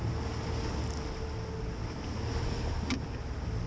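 Boat running through choppy sea: water rushing and splashing along the hull and wind buffeting the microphone over the steady drone of twin Honda 250 outboard motors. A single sharp click about three seconds in.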